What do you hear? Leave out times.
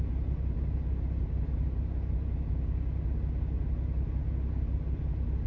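Semi truck's diesel engine idling, a steady low hum heard inside the cab while the truck stands still.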